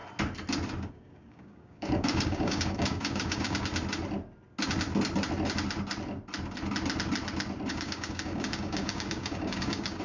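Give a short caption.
1960 Olympia SG-1 standard manual typewriter being typed on at speed, a fast run of key and typebar strikes against the platen with a few brief pauses.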